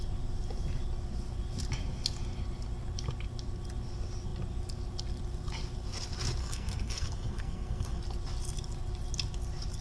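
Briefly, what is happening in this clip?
A person biting and chewing crunchy fried chicken from a Popeyes spicy chicken dinner close to the microphone: irregular crisp crunches and clicks, a few of them sharper, over a steady low hum.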